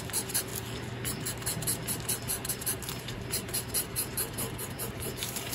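Wooden barbecue skewer scratching short strokes into an oil pastel drawing on paper: faint, quick scratching, several strokes a second.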